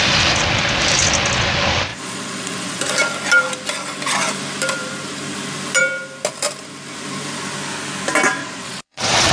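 Rice poured into an aluminium pot with a rushing, splashing noise. It is followed by several sharp metallic clinks of a spoon against the pot, some of them ringing briefly. After a sudden cut, a louder steady hiss of cooking starts near the end.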